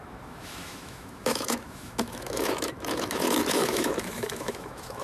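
Handling noises: a few sharp clicks as a die-cast toy car is put into a plastic tub, then a stretch of crackling and rustling like dry leaves and twigs, with another short burst near the end.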